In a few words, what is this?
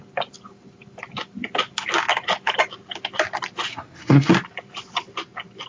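chewing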